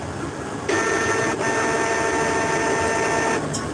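Printer mechanism running with a steady whine of several fixed tones. It starts about a second in, falters briefly, and stops shortly before the end.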